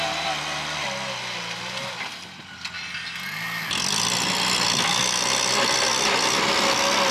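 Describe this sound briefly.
Kubota farm tractor's diesel engine running steadily under load while pulling a disc plow through dry soil.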